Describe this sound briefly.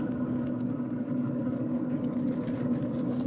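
Aluminium foil crinkling and rustling in irregular crackles as a foil-wrapped rack of ribs is peeled open, over a steady motor hum.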